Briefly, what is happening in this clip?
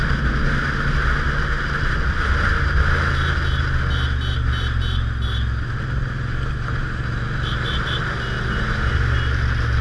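Motorcycle engine running steadily at cruising speed, heard from the rider's own bike, with a continuous rush of riding wind over it.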